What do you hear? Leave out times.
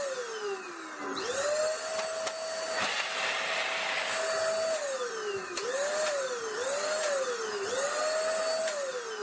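Corded stick vacuum cleaner's motor switched on and off again and again. It spins up to a steady whine and winds down with falling pitch, and several times it is flicked on only briefly, rising and dropping in quick succession. This is the on/off switch being tested after a repair that bent the switch pin so the push rod reaches it.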